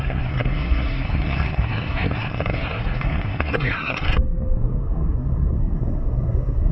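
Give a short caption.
A crackling hiss, like static, fades in and slowly grows louder with scattered small pops.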